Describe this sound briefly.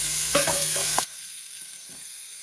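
Diced courgettes sizzling in a frying pan, with a few light knocks of a utensil against the pan.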